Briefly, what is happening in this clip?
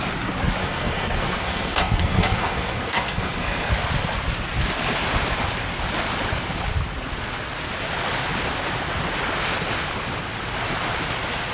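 Wind buffeting the microphone and water rushing along a sailboat's hull as it reaches under spinnaker, a steady rushing noise with a deep rumble.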